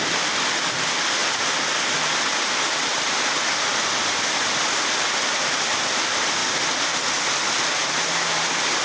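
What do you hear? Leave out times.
Heavy rain pouring steadily, a dense hiss of downpour on the street and roofs.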